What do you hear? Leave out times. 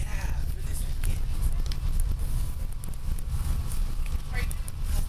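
Loud, steady low rumble of a school bus's engine and road noise heard from inside the cabin, with other riders' voices in the background and a few brief rattles.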